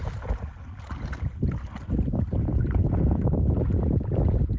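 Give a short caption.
Wading through shallow marsh water: repeated sloshing and splashing of legs moving through the water, with wind buffeting the microphone.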